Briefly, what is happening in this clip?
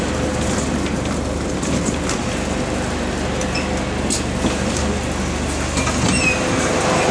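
Inside a bus: the steady hum of the engine.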